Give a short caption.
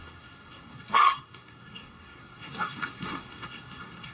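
Chihuahuas barking.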